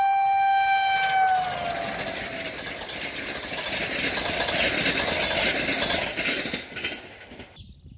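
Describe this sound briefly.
Romanian electric locomotive EA 086 hauling a passenger train sounds its horn.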